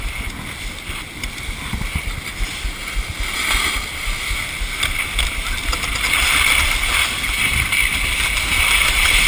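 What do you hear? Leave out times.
Wind rumbling on a body-worn camera's microphone.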